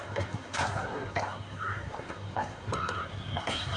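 Spatula stirring thick spinach gravy in a steel kadai: irregular light taps and scrapes of the spatula against the metal pan, over a faint steady hum.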